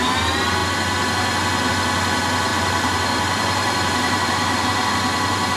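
A CNC lathe spindle spinning up: a whine that rises in pitch and levels off about half a second in, then runs steadily at speed as the lathe turns a small brass part.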